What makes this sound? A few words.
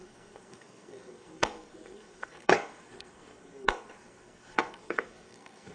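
baby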